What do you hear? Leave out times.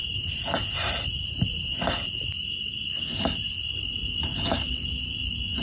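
Kitchen knife chopping a tomato on a wooden cutting board.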